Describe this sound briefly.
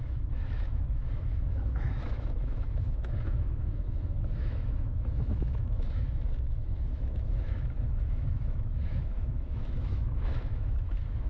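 Wind buffeting the microphone, a steady low rumble, with frequent short rattles and knocks from a mountain bike riding over the trail.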